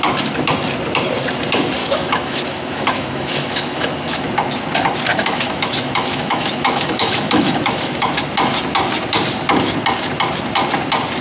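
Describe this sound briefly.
Hand ratchet wrench clicking as it is worked back and forth on a front-suspension bolt of a 1986 Chevy C10 pickup.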